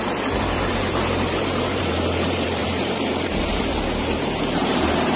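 Water rushing over the stepped rock ledges of a shallow waterfall: a steady, even rush of falling water, a little louder and brighter from about four and a half seconds in.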